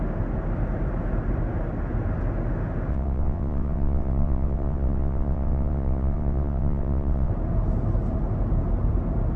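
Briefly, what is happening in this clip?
Steady cabin noise of an Airbus A350-1000 airliner in cruise: a low, even rush of air and engine hum.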